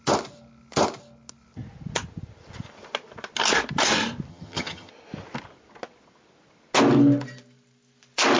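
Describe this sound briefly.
AR-15 rifle with a bullpup conversion firing.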